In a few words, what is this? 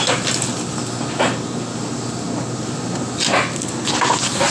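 knocks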